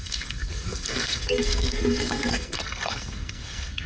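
Hands digging and scooping in wet mud and shallow water, making repeated squelches, clicks and small splashes.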